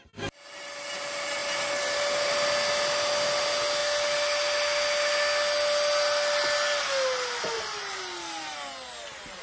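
Handheld rotary tool on a flexible-shaft extension with a coarse milling bit, switched on about half a second in and running at a steady high whine. About six and a half seconds in it is switched off and winds down, its pitch falling.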